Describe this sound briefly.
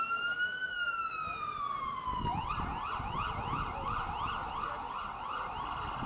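Ambulance siren passing close by.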